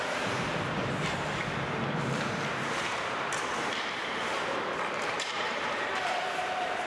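Ice hockey rink during play: a steady wash of arena noise with scattered sharp knocks and clacks of sticks, puck and boards.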